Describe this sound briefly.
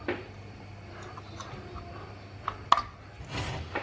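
Handling noise from an inverter welding machine's circuit board and metal case being moved and turned over: scattered sharp clicks and knocks.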